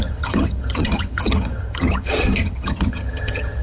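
Water splashing and dripping in a sink part-filled with water as a bluegill is scraped to descale it under the water. A sharp splash comes right at the start, then irregular smaller splashes and drips.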